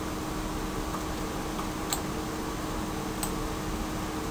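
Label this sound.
computer mouse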